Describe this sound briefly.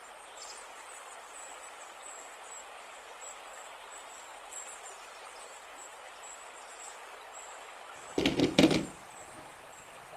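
Outdoor field ambience.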